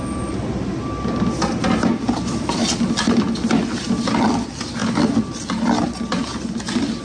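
A long metal spatula stirring and scraping moong dal grains in a large stainless steel stockpot while the dal roasts in a little oil. Repeated irregular scraping strokes start about one and a half seconds in, over a steady background noise.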